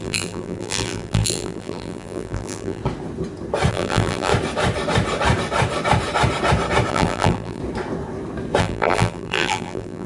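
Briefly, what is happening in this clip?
Chef's knife chopping pickled red pepper on a bamboo cutting board.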